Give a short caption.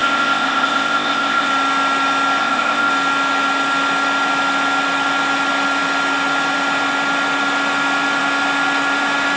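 Handheld electric heat gun running steadily, a fan-motor whine at one constant pitch over rushing air, blowing on a battery BMS's temperature probe to trip its high-temperature cutoff.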